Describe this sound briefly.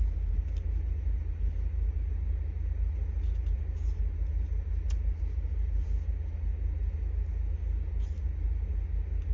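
Paper strips being handled and pressed together on a table: scattered faint clicks and rustles, over a steady low rumble.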